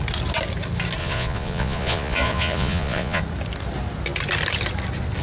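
Utensils clattering and clinking in a basin as a Thai spicy salad (yam) is tossed and mixed, with quick irregular knocks and a brief ringing clink about two seconds in, over a steady low hum.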